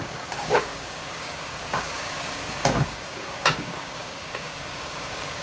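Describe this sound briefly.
Crumbled hot sausage sizzling steadily in a frying pan with olive oil and onions.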